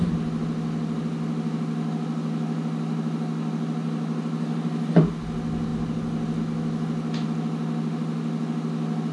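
Steady low mechanical hum, with one sharp knock about halfway through.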